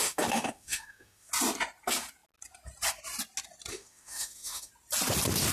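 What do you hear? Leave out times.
Plant leaves brushing and rustling against the phone's microphone as it pushes through the foliage, in a string of irregular scratchy bursts.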